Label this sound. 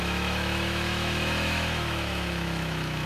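motorcycle engine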